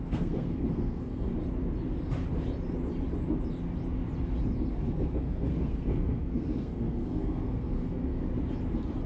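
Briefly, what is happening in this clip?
Passenger train running at speed, heard from inside the carriage: a steady rumble of wheels on the rails with a low hum underneath and a few sharp clicks.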